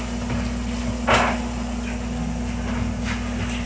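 Plastic packaging of a store-bought graham cracker pie crust being worked open: a faint click early on and a short crinkle about a second in, over a steady low hum.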